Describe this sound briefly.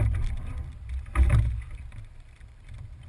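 Single scull being rowed at a steady, low stroke rate, heard close up from the stern.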